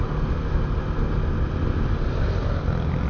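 Motorcycle engine running steadily at cruising speed under way, with wind rushing over the microphone. The drone holds an even pitch without revving.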